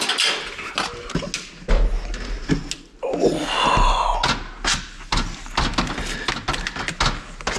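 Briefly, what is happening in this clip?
Tin snips cutting steel roofing panel.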